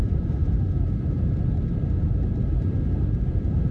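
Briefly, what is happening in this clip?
Steady cabin noise inside an Airbus A320 airliner: an even, low rumble from the engines with two faint steady high whines over it.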